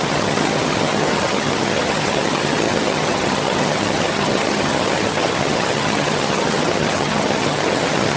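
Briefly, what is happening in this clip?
The River Braan in spate after two days of heavy rain, its swollen brown water rushing over rapids in a loud, steady wash of white-water noise.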